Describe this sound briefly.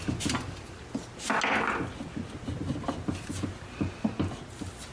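Metal parts of a Honda CB750 engine clanking as the lower crankcase half is raised and reseated on the upper half.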